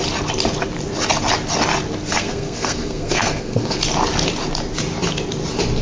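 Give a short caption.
Plastic spatula stirring flour and yeast water together in a plastic mixing bowl: faint, irregular scrapes and soft clicks as a no-knead bread dough is being mixed.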